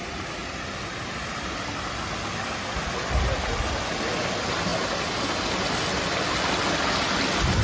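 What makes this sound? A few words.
water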